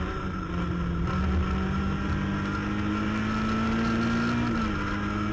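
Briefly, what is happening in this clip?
Rally car engine run hard on a special stage, heard from inside the cabin: its pitch climbs through each gear and drops back at the shifts and lifts.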